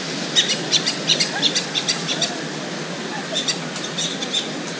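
Birds chirping in quick runs of short, high calls: one cluster from about half a second to two and a half seconds in, another near four seconds, over a steady low background wash.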